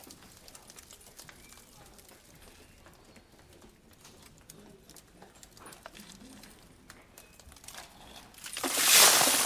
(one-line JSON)
{"title": "Perugia, Italy - falling debris", "date": "2014-05-23 14:00:00", "description": "work in progress in the street, small debris falling down from a wall. people walking and street ambience", "latitude": "43.11", "longitude": "12.38", "altitude": "448", "timezone": "Europe/Rome"}